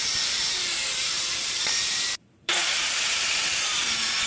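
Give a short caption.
Benchtop table saw running and ripping through particle board: a loud, steady cutting noise with a high whine.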